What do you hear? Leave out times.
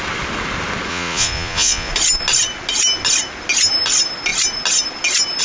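Dry grass and twig kindling catching and burning in a stone fire pit: a steady hiss with scattered sharp crackles.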